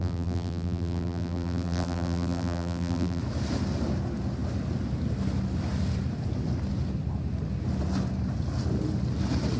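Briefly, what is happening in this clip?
Wind buffeting the microphone over choppy sea water washing against a concrete seawall, with a steady low hum underneath.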